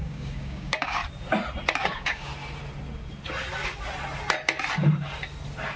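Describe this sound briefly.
Dishes and metal utensils clinking and scraping in a string of sharp, irregular clicks, over a steady low hum.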